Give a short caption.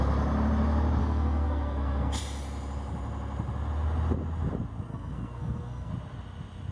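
Diesel engine of a China Motor Bus double-decker bus pulling away and passing close.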